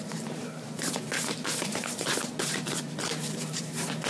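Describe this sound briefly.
A deck of Moonology oracle cards being shuffled by hand.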